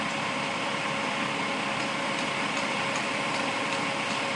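Concrete mixer truck running steadily as it discharges concrete down its chute, a constant engine hum with a steady whine in it, and faint ticks and scrapes from about two seconds in.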